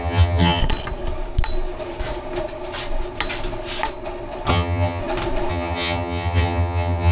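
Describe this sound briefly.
Electric coffee percolators heating up: scattered sharp metallic ticks and pings.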